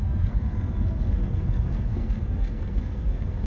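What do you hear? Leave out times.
Steady low rumble of road and engine noise inside a moving car's cabin.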